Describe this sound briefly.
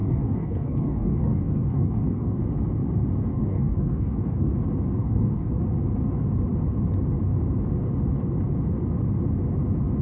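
Steady cabin noise inside a Boeing 737-800 descending on final approach: its CFM56-7B turbofan engines and the rush of air, heard from a window seat beside the wing, with a faint steady whine over the deep, even noise.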